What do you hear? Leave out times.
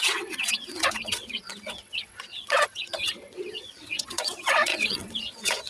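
Young francolin chicks calling with many short, high peeps and some lower calls, with scattered sharp clicks and scuffs as they peck and scratch in loose soil.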